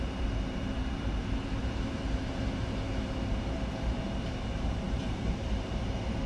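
Airbus A320 jet engines running at idle as the airliner taxis in: a steady low rumble with a constant high whine.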